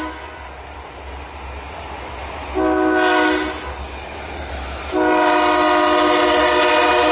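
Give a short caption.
Freight locomotive's air horn sounding the grade-crossing signal.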